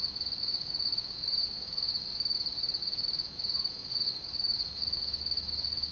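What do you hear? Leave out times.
Crickets chirping in a continuous, even, high-pitched trill that pulses rapidly and never breaks.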